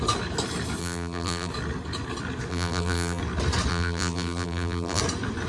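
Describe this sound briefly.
An excavator-mounted hydraulic breaker hammering rock in several bursts of rapid metallic blows, over the steady running of construction-machine engines.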